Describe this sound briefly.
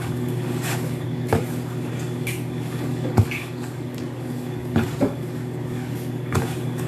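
Siopao dough being kneaded by hand in a plastic basin.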